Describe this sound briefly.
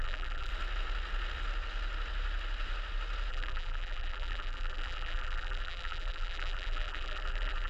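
Steady rush of wind buffeting the microphone of a rider-mounted camera, with wheel noise on asphalt, as a gravity speed trike runs downhill at speed.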